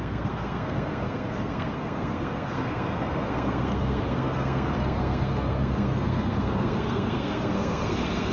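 Steady outdoor rumble with a low engine hum running underneath; near the end a higher whine joins in.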